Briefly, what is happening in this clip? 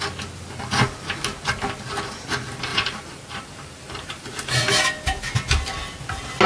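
Light clicks and taps of the plastic azimuth-and-elevation mount of a Ubiquiti LiteBeam AC Gen 2 antenna being handled and fitted with its bolt.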